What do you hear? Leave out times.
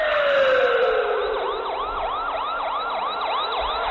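Police sirens.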